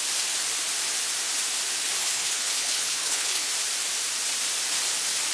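A waterfall pouring down a rock face into a pool: a loud, steady, even rush of water.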